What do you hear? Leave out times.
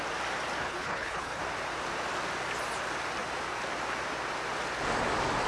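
Steady rush of a shallow river running over rocks.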